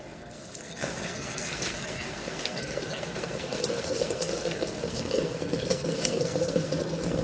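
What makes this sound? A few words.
pouring water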